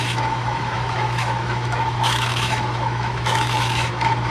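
Tribest Slowstar masticating juicer running: a steady motor hum under a rasping, grinding noise as the slow auger crushes green vegetables. The grinding swells and eases every second or so.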